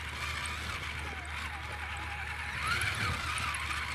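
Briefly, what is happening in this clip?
Electric motor and gear drivetrain of a radio-controlled Axial Wraith rock crawler, heard from a camera mounted on the truck: a high whine whose pitch rises and falls with the throttle, over a low rumble.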